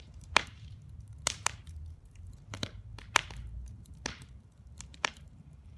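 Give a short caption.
Fireworks and firecrackers going off: sharp cracks and pops at irregular intervals, some in quick pairs.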